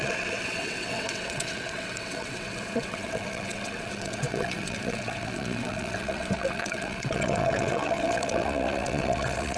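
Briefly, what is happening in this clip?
Underwater sound through a dive camera's housing.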